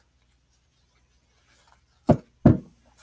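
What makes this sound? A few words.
cards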